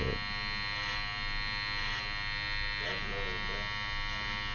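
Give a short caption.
Electric hair clipper running with a steady buzz as it trims a man's beard.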